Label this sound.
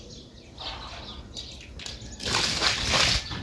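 birds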